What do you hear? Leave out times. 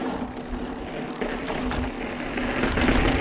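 Mountain bike rolling over bare slickrock sandstone.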